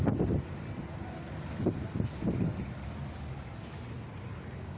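Engine and road noise of a moving vehicle heard from inside it in city traffic, with a few short low thumps near the start and again about two seconds in.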